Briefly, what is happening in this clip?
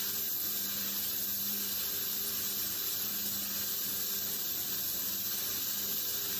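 Compressed air hissing from a blow gun, with an apple spinning in the jet.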